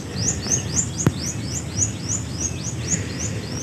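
A small bird calling a fast run of high, repeated chirps, about four a second, that stops shortly before the end. A single sharp click a little over a second in is the loudest sound.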